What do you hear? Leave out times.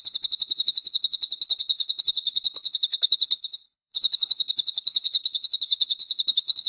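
Crested shrikejay (cililin) calling in a rapid, even, high-pitched rattling trill, in two long bouts.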